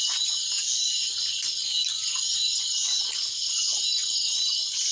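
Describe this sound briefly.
A steady, high-pitched chorus of night insects, with scattered soft clicks and smacks of eating rice by hand from a metal bowl.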